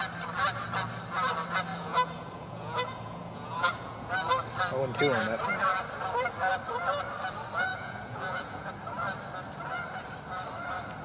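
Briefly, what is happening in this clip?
A pair of geese honking over and over as they fly in, many short calls in quick succession.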